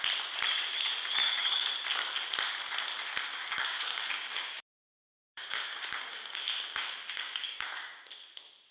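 Small audience applauding, a dense patter of hand claps. The sound cuts out completely for under a second in the middle, then the clapping fades out toward the end.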